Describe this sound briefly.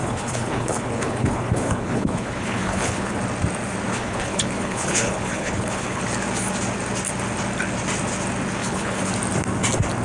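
Steady low room hum with a few scattered faint clicks and knocks.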